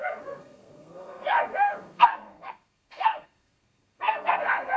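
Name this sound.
puppy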